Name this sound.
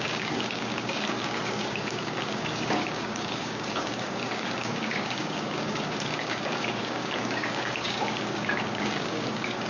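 deep fryer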